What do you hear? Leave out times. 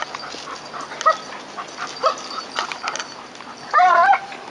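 Dog whining and yipping in short, high cries that bend in pitch, with scattered light clicks.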